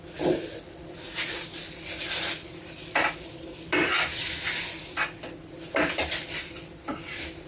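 A metal ladle clinking against a steel pot and a glass jar as thick jam is spooned into the jar: a handful of sharp clinks, the loudest a little past three and a half seconds in, with faint scraping between.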